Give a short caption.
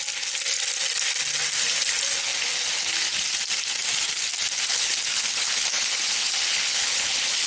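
Potato sticks dropped into hot vegetable oil, which starts sizzling suddenly and keeps frying with a steady hiss.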